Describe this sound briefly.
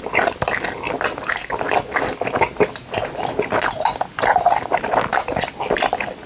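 Close-miked chewing of hamburger-shaped gummy candy: a dense, irregular run of mouth clicks and smacks.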